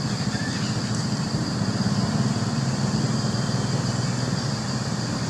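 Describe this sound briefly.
Outdoor forest ambience.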